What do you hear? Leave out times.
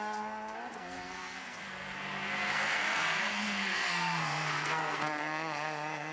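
Small hatchback rally cars, Peugeot 106s among them, driven flat out through a bend in turn. Their engines rev high, fall away and rise again several times as they brake and change gear, with some tyre squeal.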